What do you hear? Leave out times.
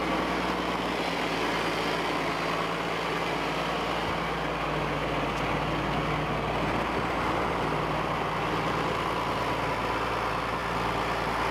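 John Deere 4630 tractor's six-cylinder turbo diesel engine running steadily as the tractor is driven slowly.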